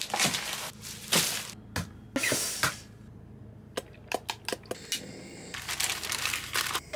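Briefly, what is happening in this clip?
Plastic food packaging crinkled and torn open by hand, in a dense run of rustles with a few small knocks.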